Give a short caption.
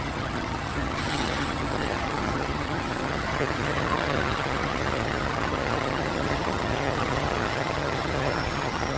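Town street traffic.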